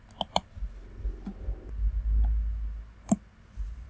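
Computer mouse clicks: three quick sharp clicks right at the start and one more about three seconds in, over a faint low rumble.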